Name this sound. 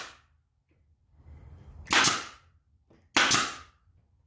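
staple gun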